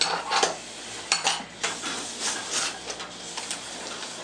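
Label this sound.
metal tools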